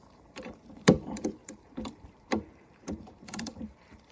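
Small ratchet wrench clicking in short strokes as a 10 mm battery terminal bolt is tightened, about two clicks a second, the loudest about a second in.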